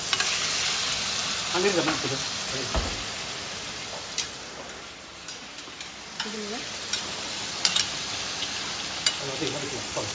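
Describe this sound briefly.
Chicken pieces frying in a stainless-steel pan: a steady sizzle, with a metal spatula stirring and clicking against the pan many times.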